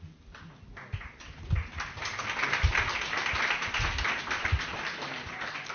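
Audience applauding in a hall, with many hands clapping. It swells about one and a half seconds in and tapers off near the end.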